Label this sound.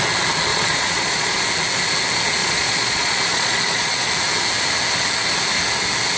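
blender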